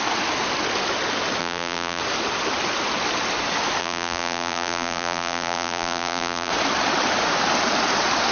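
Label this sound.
stream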